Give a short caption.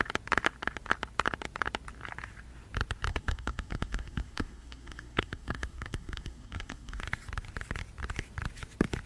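Close-miked tapping on plastic objects.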